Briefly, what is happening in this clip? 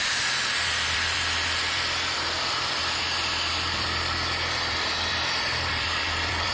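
Reciprocating saw running, its long blade fitted with a zip-tied wire brush that scrubs against a block of expanded polystyrene foam, shredding it into beads.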